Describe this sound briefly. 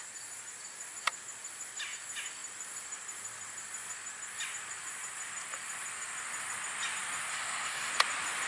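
Steady, high-pitched trilling of crickets.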